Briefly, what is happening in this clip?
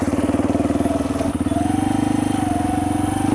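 Motorcycle engine running steadily under way.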